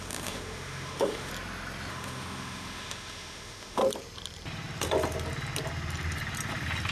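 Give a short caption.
Lumps of charcoal tipped into a burning metal brazier: a few sharp clattering knocks.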